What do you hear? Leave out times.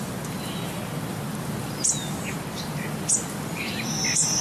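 Bird calls.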